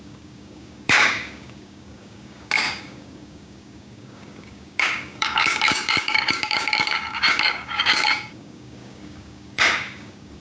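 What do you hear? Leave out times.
Small hammer tapping a Japanese hand plane (kanna) to set its blade: single sharp knocks.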